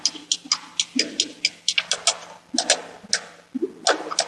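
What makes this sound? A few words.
computer mouse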